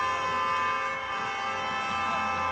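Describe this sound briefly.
Car horns held down in long, continuous blasts as cars pass, several horns of different pitch sounding together.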